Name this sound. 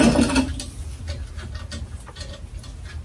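metal tool parts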